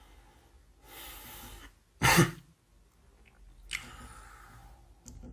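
A pause in a man's talk: a faint breath, then a single short cough-like burst a little over two seconds in, followed by faint breathing and a small click.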